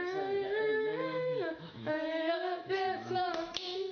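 Singing voice with no instruments heard: held notes that step and slide in pitch, broken briefly a little under two seconds in.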